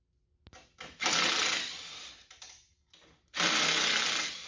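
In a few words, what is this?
power drill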